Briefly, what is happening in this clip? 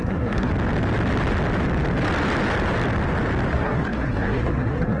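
Rushing airflow buffeting the onboard camera's microphone of an RC glider in flight, a steady loud roar with no motor tone, swelling briefly a few times as the air gusts over it.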